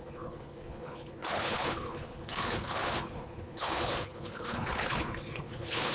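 Aluminium foil being peeled off a covered kadhai and crumpled, in about five crinkling rustles starting one and a half seconds in.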